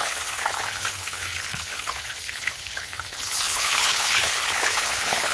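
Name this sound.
frying oil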